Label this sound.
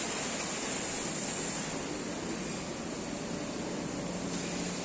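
scrap metal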